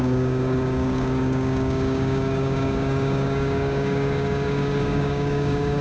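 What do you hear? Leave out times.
Small single-cylinder engine of a bambino go-kart heard from on board the kart.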